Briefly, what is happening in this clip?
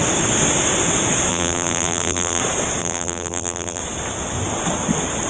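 Shallow surf.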